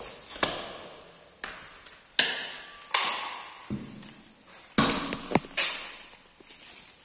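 A series of sharp metallic clacks and knocks, each with a short ringing echo: a metal barrel bolt on a thin panel bathroom door drawn back and the door pushed open.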